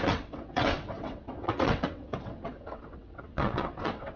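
Hard plastic clacks of small ink pads being handled and set down on a table. There are about six sharp knocks at uneven intervals, with three in quick succession near the end.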